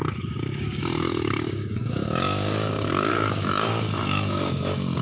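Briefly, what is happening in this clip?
Dirt bike engines revving and accelerating, rising and falling in pitch.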